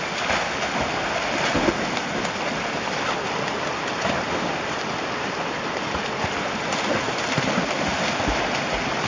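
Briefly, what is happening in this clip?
Shallow rocky creek rushing steadily over stones, with a dog splashing and wading through the water now and then.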